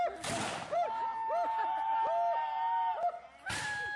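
Two reenactors' musket shots, one about half a second in and another near the end, each a sharp crack with a short ringing tail. Between them several voices give long drawn-out yells.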